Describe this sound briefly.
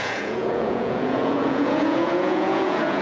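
1972 Tecno PA123/3 Formula 1 car's 3-litre Pederzani flat-twelve engine at high revs on track. The pitch climbs and drops again and again as it accelerates and lifts through the corners.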